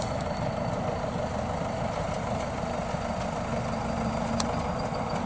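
Crawler bulldozer's diesel engine running steadily.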